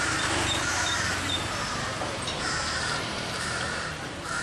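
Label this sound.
crow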